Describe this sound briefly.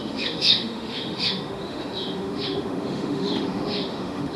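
Garden birds chirping and singing.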